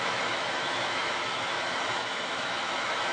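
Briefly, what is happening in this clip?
JR Shikoku KiHa 32 diesel railcar stopping.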